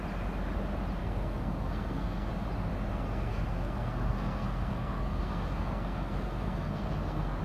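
A steady low drone from a large cargo ship's engines as the ship passes, unchanging in level.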